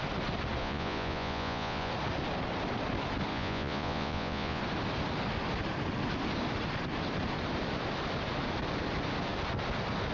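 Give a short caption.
Steady rush of wind and wet-road noise from a MAN LE280B 4x4 truck driving at highway speed in the rain, picked up by a roof-mounted camera, even and unbroken throughout.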